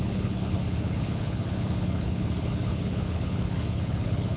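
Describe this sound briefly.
Seaplane engine and propeller droning steadily in cruise, heard from inside the cabin.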